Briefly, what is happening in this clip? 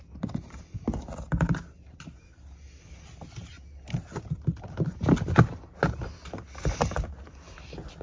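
Irregular light taps, knocks and scratches on a cardboard box, made by kittens' paws and a hand batting at each other through a hole in the box.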